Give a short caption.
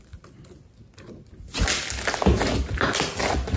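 Hands squeezing and kneading thick glossy slime mixed with clay, giving wet squishes and a dense run of small pops and crackles.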